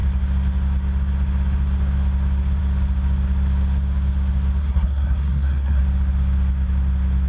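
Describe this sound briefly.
Hovercraft engine and fan running steadily under way, a loud, unchanging low drone with an even rush of air above it.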